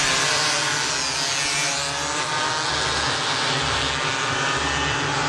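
A pack of motorcycles launching together off a drag-race start line, engines revving hard and loud. The revs sweep up and down as the bikes accelerate away down the strip.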